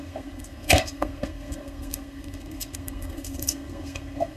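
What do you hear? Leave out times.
Garlic cloves being peeled by hand: small, scattered clicks and crackles of the papery skin.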